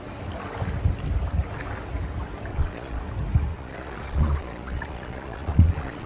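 Floodwater sloshing and splashing as someone wades through it, in uneven low surges with each step.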